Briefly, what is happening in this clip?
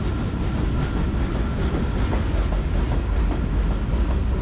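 Freight train of tank cars rolling past: steel wheels clicking rhythmically over the rail joints above a steady, loud rumble.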